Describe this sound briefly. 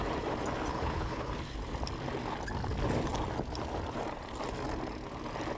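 Fat bike's 4.8-inch-wide Maxxis Colossus tyres rolling over loose gravel and rock, a steady rushing rumble with scattered clicks and rattles, mixed with wind buffeting the microphone.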